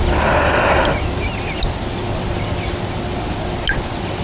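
Water swishing briefly as a released zander swims off, fading within the first second. Then quiet riverbank ambience with a few faint bird chirps and two small sharp clicks.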